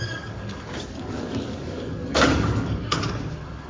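Collapsible steel scissor-grille door of an old lift being slid along its track. It starts with a brief high squeak, then a metallic rattle, a louder clatter about two and a half seconds in and a sharp clank just after three seconds.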